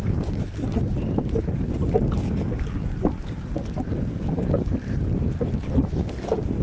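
Wind buffeting the microphone: a dense, low rumble that runs on unbroken, with a few short knocks scattered through it.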